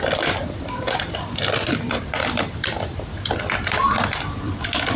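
Close-up chewing of gummy sweets with wet mouth clicks, along with a small plastic sweet packet crinkling as it is handled. Both come as irregular short sharp clicks.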